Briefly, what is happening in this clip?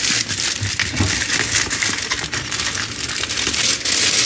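Aluminium foil being crumpled and pressed by hand.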